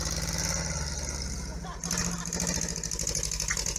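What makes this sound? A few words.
car engine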